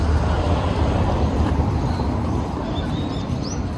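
Outdoor park ambience: a steady low rumble with a faint noisy hiss above it, and a short rising bird chirp near the end.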